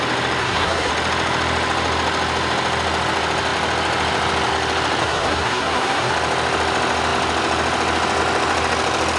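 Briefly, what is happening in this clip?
Vintage Fordson Dexta tractor's diesel engine running steadily while pulling a plough through the field.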